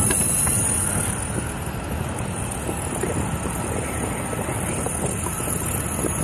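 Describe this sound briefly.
Electric skateboard with hub motors and urethane wheel sleeves riding on pavement: steady wheel rumble and wind on the microphone.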